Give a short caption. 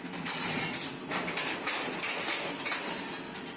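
Automatic CNC ring-making machine straightening and bending steel bar into stirrup rings, with metallic clinking and clatter as the bent rings fall onto the pile of rings.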